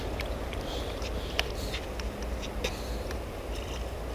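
Steady low outdoor rumble with scattered faint clicks and a faint hum in the middle, with no clear single source.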